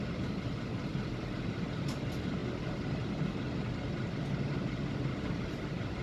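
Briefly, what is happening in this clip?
Scania K320 IA articulated city bus's engine idling steadily, heard from the driver's cab, with the noise of surrounding traffic.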